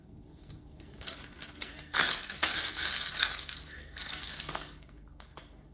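Chocolate chips pattering into a plastic mixing bowl as the bag is tipped out. About two seconds in, the plastic chocolate-chip bag crinkles loudly for a couple of seconds as it is squeezed and shaken empty.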